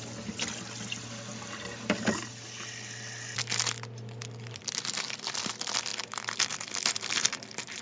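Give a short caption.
Tap water running into a stainless steel kitchen sink while leafy greens are rinsed, with scattered clicks and splashes. Later, water heating in a pot.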